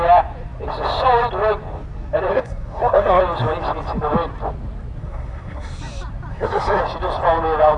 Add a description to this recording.
Smudge the American barn owl ... falconer with radio mic through the PA system ... lavalier mics clipped to baseball cap ... warm sunny morning ...